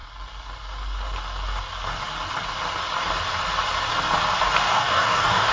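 Gooseneck electric kettle heating water: a steady hiss that swells louder as the water warms.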